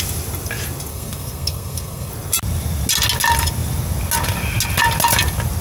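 Popcorn kernels starting to pop inside a lidded metal camping pot heated by a Trangia spirit burner: sharp pops that ping off the pot and lid, beginning about two and a half seconds in and coming in quick clusters, over a low steady rumble.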